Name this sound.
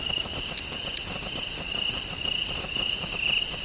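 insects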